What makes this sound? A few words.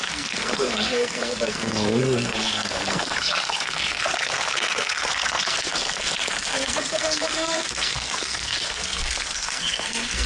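water trickle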